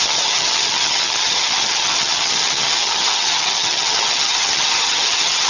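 Mizutaki broth (chicken and napa cabbage) boiling hard in a pot on the stove: a steady, even bubbling hiss that cuts off suddenly near the end.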